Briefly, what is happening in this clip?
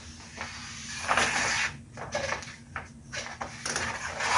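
Irregular rustling and swishing of plastic window-tint film being handled and pulled off its roll.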